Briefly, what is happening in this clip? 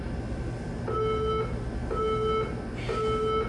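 Workout interval timer beeping.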